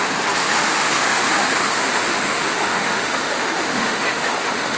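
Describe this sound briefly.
Fountain water splashing steadily into its stone basin: a constant, even rushing hiss.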